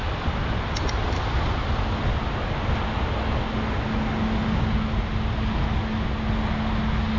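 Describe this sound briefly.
Wind and road noise on the GoPro's microphone while cycling in city traffic, with motor vehicles running close by.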